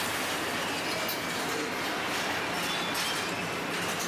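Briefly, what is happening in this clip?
Car assembly plant floor noise.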